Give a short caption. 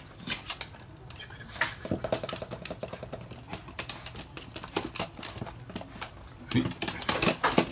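Toy poodles' claws clicking and tapping on a hard floor as they trot and scamper about.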